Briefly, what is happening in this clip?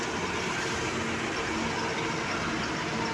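Tata Signa tipper truck's diesel engine and road noise heard inside the cab while cruising at a steady speed: a constant drone with no change in pitch.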